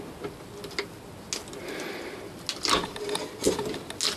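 A brass letterbox plate clicking and tapping against the door as it is worked free and lifted off: a handful of separate light clicks, the sharpest about halfway through.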